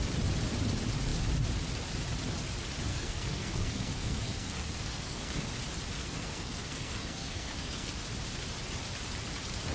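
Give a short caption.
Steady heavy rain with rolling thunder.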